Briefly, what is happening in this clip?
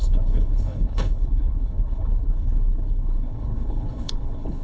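Car driving slowly, heard from inside the cabin: a steady low rumble of engine and road noise, with a few faint clicks.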